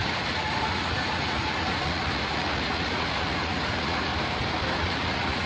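Sawmill machinery running steadily, an even mechanical drone with no change in level.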